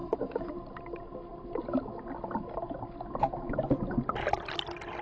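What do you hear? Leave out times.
Underwater sound picked up by an action camera.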